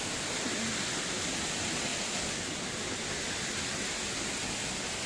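Steady rushing of water running over a rocky mountain road.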